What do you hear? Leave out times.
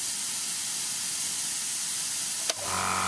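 Paint spray gun blowing a steady hiss of compressed air supplied by the oil-free compressor.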